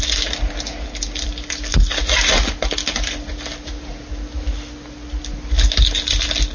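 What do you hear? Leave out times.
Foil trading card pack wrappers being torn open and crinkled by hand, in repeated rustling bursts with a few sharp clicks, over a faint steady hum.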